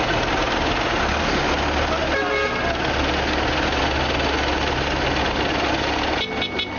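Several Belarus farm tractors' diesel engines running together, with horns tooting: one toot about two and a half seconds in and a few short toots near the end.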